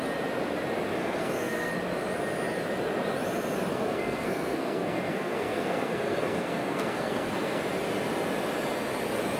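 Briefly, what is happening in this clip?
Steady, dense background noise of a busy exhibition hall. Now and then come brief high electric whines that rise and fall, from the RC model machines' motors.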